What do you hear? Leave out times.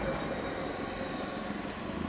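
Low-floor articulated trams running on street track, with steady rolling of wheels on rail.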